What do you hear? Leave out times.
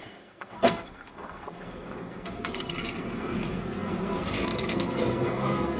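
London electric tram moving off.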